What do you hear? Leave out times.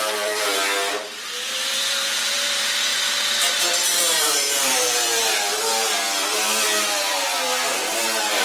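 Corded electric angle grinder with a thin cutoff disc cutting through the sheet steel of a truck's rusted cab corner.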